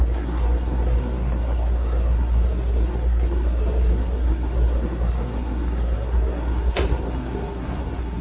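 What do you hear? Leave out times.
Steady low drone inside a 209-500 series commuter car standing at a stop, with a thin steady whine from its onboard equipment.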